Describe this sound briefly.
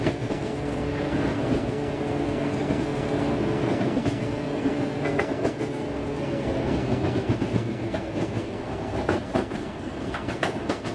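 Caterpillar-engined LDH diesel-hydraulic locomotive working under load as it pulls the train away, heard from the coupling just behind it, with wheels clicking over rail joints.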